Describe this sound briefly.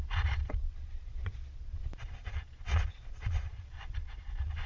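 A person panting heavily, in irregular breaths, while walking down a soft sand dune, with footsteps in the loose sand under the breathing.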